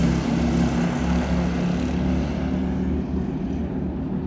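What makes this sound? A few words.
go-kart engine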